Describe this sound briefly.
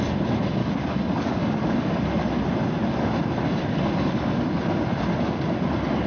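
A train moving on the rails, with a loud, steady running noise that stays even throughout.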